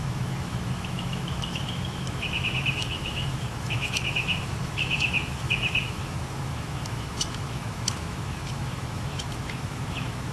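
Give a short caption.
Birds chirping in repeated short trilled phrases, over a steady low hum.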